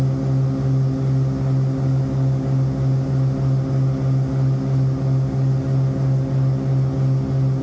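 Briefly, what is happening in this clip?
Cessna 402C's twin turbocharged six-cylinder piston engines and propellers droning steadily, heard inside the cabin.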